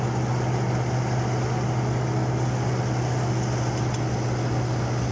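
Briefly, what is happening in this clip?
Peanut thresher running steadily under load as dried peanut plants are fed into it: a constant mechanical drone with a strong, even low hum that does not change.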